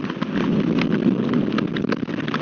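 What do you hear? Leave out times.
Heavy storm rain pouring down: a dense, loud patter of drops over a steady rush.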